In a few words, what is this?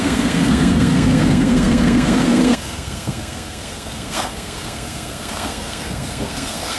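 siren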